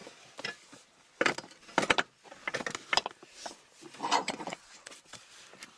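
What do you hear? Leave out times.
Irregular clunks, clicks and scraping as the car seat, with its steel extender bracket bolted on, is shifted and handled over the carpeted floor.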